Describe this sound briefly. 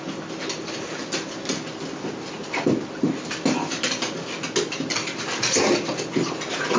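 A Jack Russell terrier moving about a room: faint, irregular clicks and taps.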